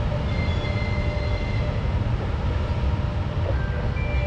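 EP1M electric locomotive running light and moving off along the track: a steady low rumble of its motors and cooling fans, with faint thin high tones that come and go.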